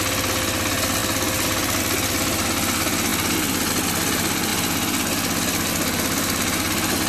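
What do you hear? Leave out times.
Two-wheel walking tractor's single-cylinder diesel engine running steadily.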